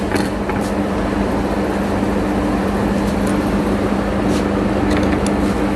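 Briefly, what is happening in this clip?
Light clicks and taps of hand work on a Juki sewing machine's needle bar and hook during a needle-bar height adjustment.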